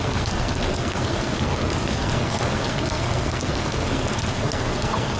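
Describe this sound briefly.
Steady rain falling: an even hiss with many individual drops ticking sharply on a surface.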